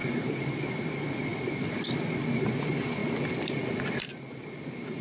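Insects chirping: a high pulsed chirp about four times a second over a steady high trill. Three sharp clicks come a couple of seconds in, and a low rumbling noise drops away after the last one.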